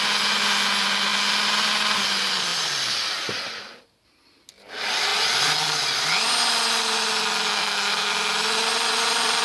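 Drill press motor running at a steady hum. It winds down about two and a half seconds in, and after a short silence it starts up again and settles back to a steady speed.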